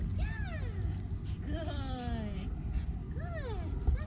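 Leashed dogs reacting to each other with three drawn-out yelping, whining barks that rise and then fall in pitch, the longest one sliding down for about a second; dog-to-dog reactivity.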